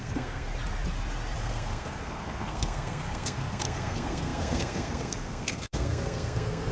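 Steady low rumble of passing road traffic, with faint scattered clicks; the sound cuts out completely for an instant a little before six seconds in.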